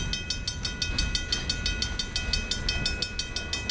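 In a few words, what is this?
freight train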